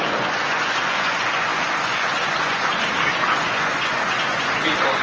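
Falcon 9 rocket's nine Merlin engines at liftoff, heard on the launch feed as a steady crackling noise.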